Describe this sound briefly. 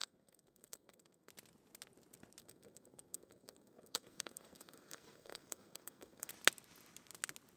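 Wood campfire crackling, with irregular sharp snaps and pops, some of them loud.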